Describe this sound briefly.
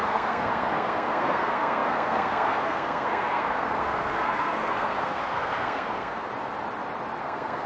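City road traffic noise.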